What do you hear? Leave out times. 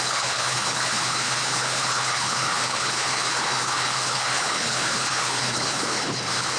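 Motorboat engine running steadily with a low, even hum under a constant rush of water and wind noise.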